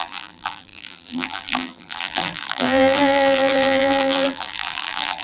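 Scissors snipping through a plastic mailer bag, the plastic crinkling and rustling. Near the middle a voice holds a steady hum for about two seconds.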